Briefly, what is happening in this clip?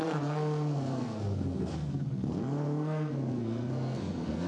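Lada 2105 rally car's four-cylinder engine revving hard, its pitch repeatedly climbing and dropping through gear changes and lifts as it takes the corners.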